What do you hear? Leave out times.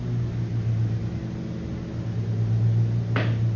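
A low humming drone that swells and eases in loudness.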